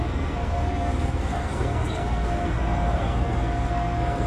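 Gakunan Railway electric train running, heard from inside the passenger car: a steady low rumble of wheels on the rails with a steady whine held at one pitch.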